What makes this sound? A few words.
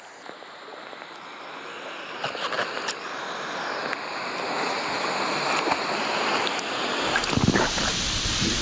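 water slide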